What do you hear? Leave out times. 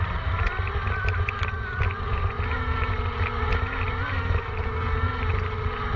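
Electric dirt bike motor whining, its pitch rising and falling as the bike speeds up and slows down, over a low rumble and scattered clicks and knocks from riding over a rough dirt trail.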